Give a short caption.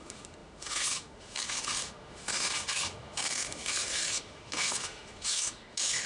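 Steel mason's trowel scraping and spreading wet cement mortar on a brick chimney top, a string of short, rough scrapes.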